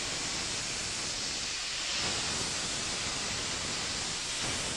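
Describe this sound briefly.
Steam locomotive 23 105 venting steam from low at the front, around its cylinders, in a loud, steady hiss.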